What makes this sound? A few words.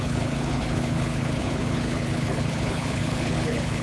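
vehicle engine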